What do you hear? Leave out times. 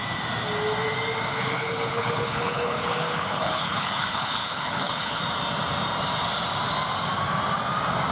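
Boeing 747-400 freighter's four jet engines at takeoff thrust during the takeoff roll.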